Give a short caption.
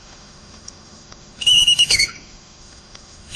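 Bald eagles calling.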